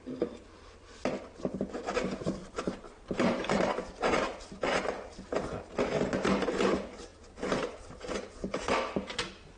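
Metal gallery of a vintage Perfection kerosene heater being set onto the burner and twisted into place: irregular metal-on-metal scrapes and clicks, with one sharper click near the end.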